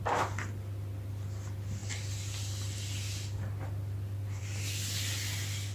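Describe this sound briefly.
Protective cover sheet of a sticky diamond painting canvas being peeled back and folded.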